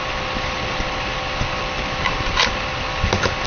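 A few sharp clicks and a knock from objects being handled close to the microphone, the loudest about two and a half seconds in, over a faint steady hum.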